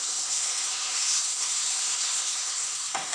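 Water poured into hot oil and fried masala with black chickpeas in an aluminium pot, sizzling with a steady hiss. The oil is very hot, having separated from the well-fried masala.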